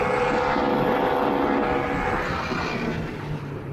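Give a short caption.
1969 Ski-Doo Olympique's 320cc single-cylinder two-stroke engine running at speed.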